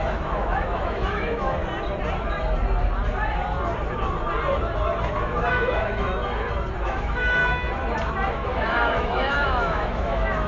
berlin, sonnenallee: vor o tannenbaum - the city, the country & me: in front of pub o tannenbaum
traffic noise, noise from inside the pub and a short intervention by francesco cavaliere
the city, the country & me: june 7, 2012